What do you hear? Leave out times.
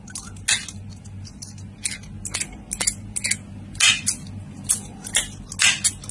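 42cosmo Life & Death haptic fidget sliders being worked by hand, their magnetic bullet pieces making many sharp metallic clicks in irregular quick clusters with short pauses.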